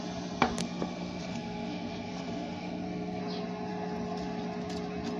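A wooden spoon knocks sharply against an aluminium cooking pot of water a little over half a second in, followed by two lighter knocks. Under it runs a steady low hum with a faint hiss.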